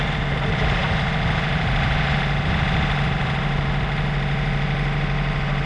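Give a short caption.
John Deere compact tractor's engine running steadily at idle, a low even hum.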